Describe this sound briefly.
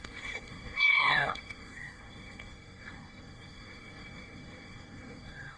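Young kitten meowing in distress.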